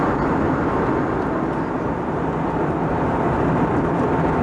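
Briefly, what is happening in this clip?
Steady cabin noise of an Airbus A320 in cruise: the rush of air past the fuselage and the hum of its IAE V2527 engines, heard from a window seat.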